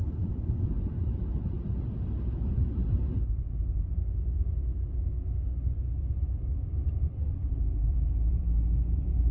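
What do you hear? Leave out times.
Steady low road-and-engine rumble inside a moving Honda Element.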